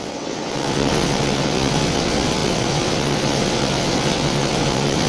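Steady background noise with no distinct events, a little louder from about a second in.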